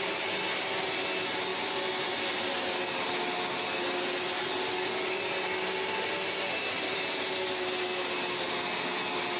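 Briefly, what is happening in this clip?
Sanyo SC-A7AX 1200 W bagged upright vacuum cleaner running steadily while being pushed back and forth over carpet, its motor hum wavering slightly in pitch with each stroke.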